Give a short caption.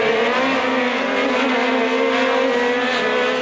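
Yamaha YXZ1000R racing side-by-side UTV engines, three-cylinder, running hard on a dirt track. Their pitch rises and falls with throttle and gear changes. The sound changes abruptly a few times.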